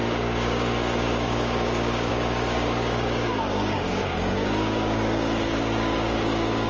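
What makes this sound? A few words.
small engine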